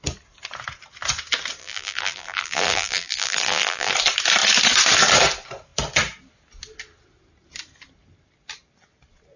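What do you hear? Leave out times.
Crinkling and rustling of a clear plastic blister pack and its paper insert being handled and opened to take out a phone case, in two long spells.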